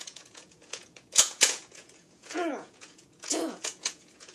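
Two sharp plastic clacks about a quarter second apart from a Nerf Maverick toy dart blaster being worked by hand.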